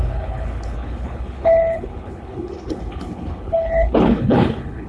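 Octopus card reader at a tram's front exit beeping as passengers tap out, two short beeps about two seconds apart over a steady low hum. Near the end there are two louder short sounds.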